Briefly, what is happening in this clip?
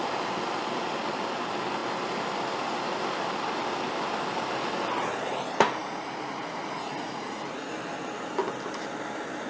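Handheld gas torch hissing steadily while it heats a drill bit.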